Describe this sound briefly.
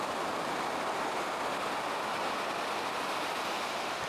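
Ocean surf breaking and washing up the beach.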